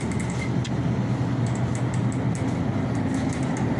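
Wire shopping cart rolling along a store floor: a steady low rumble from its wheels, with light clicking and rattling scattered through the second half.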